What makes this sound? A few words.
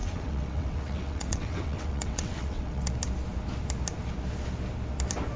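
computer mouse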